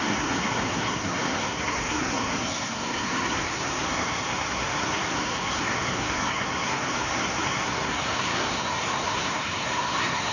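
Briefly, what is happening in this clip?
Tractor diesel engine running steadily under load, driving a stone atta chakki flour mill through a flat belt and pulleys.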